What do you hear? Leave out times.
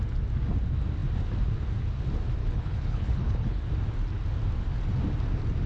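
Wind buffeting a GoPro's microphone on a moving bicycle: a steady low rumble with a light hiss above it.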